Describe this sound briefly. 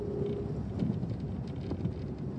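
Steady rumble and engine hum of a moving vehicle heard from inside, the engine note drifting slowly up and down.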